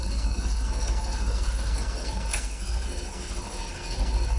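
Milk truck's engine turning over on its own with no key in the ignition, a steady low rumble that does not catch and run.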